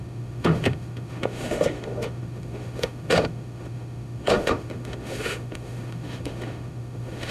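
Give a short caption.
A VHS cassette and its cardboard sleeve handled on carpet: scattered taps and clicks of plastic and cardboard.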